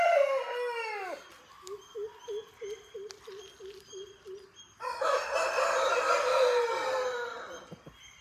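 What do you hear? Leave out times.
Aseel roosters crowing.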